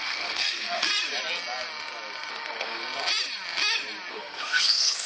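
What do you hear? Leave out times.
Radio-controlled model cars running in a string of short clips, their motors rising and falling in pitch with the throttle.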